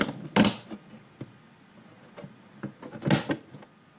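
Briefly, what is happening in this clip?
Handling noise: a camera brushing, scraping and knocking against the diorama's walls as it is moved through them.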